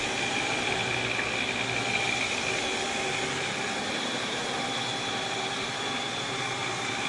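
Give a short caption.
Compact electric floor scrubber running steadily on a wet hardwood floor: a continuous motor drone with a faint high whine.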